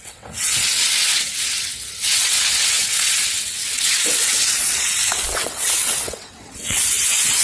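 Dry cut hay rustling and scraping over stony ground as it is dragged together with a long-handled wooden hay tool, in several long strokes.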